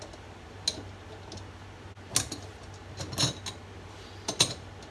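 A handful of short, sharp metal clicks and clinks, irregularly spaced about a second apart, as a waste disposer's metal mounting ring and lock hardware are fitted onto the sink flange underneath the sink.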